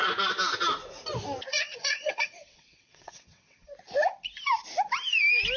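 A baby laughing hard in quick bursts, then high giggling squeals. After a short lull, another baby gives loud, high, wavering squeals.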